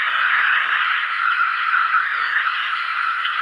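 Steady hiss of tyres rolling on a rain-wet road, with no engine heard.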